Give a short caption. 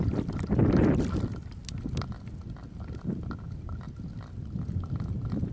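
Wind buffeting the microphone.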